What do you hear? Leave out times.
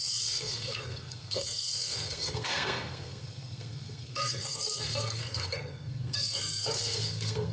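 Boiled meat pieces sizzling loudly in hot oil and fried onions in an aluminium pot as they are tipped in and stirred with a metal slotted spoon.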